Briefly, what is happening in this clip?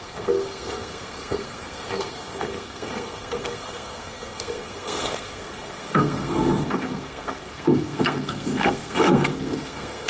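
Hand tools and metal parts clicking and knocking as an electric starter motor is fitted and bolted onto a single-cylinder diesel engine by its flywheel ring gear.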